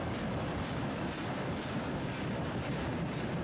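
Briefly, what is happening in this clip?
Freight train of rail tank wagons rolling past close by: a steady, loud rumble with wheels clattering over the rail joints.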